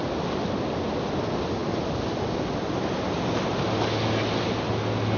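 Heavy monsoon rain falling, a steady even hiss. About three and a half seconds in, a low steady hum joins it.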